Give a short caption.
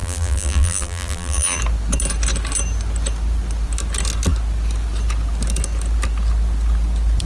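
Steel saw chain for a Sterwins PCS2-35.3 chainsaw clinking and rattling as it is handled and fitted over the guide bar.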